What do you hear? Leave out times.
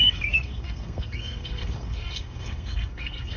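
Small finches chirping.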